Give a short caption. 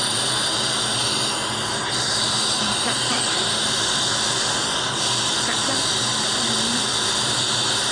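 Dental suction tip running in the patient's mouth: a steady hiss of suction.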